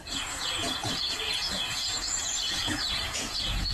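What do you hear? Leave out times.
Small birds chirping continuously in the background, with scattered light clicks and taps from ingredients being added and flour being mixed by hand in a glass bowl.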